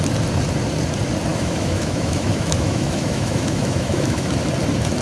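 Steady rushing of a hot volcanic mudflow (lahar) pouring down a rocky river channel, with a few sharp ticks. The sound cuts off abruptly near the end.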